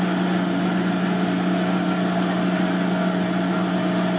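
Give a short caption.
Blower of a tornado wind-booth machine running at full blast: a steady, loud hum over the noise of rushing air.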